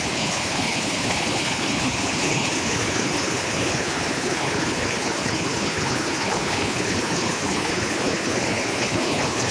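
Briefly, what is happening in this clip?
Steady rush of flowing river water.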